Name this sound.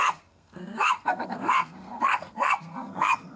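dog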